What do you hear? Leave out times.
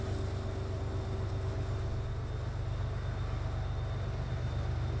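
Freight train rolling past with the steady low drone of a diesel locomotive working as a rear helper, shoving the train along, over the rumble of the cars' wheels on the rails.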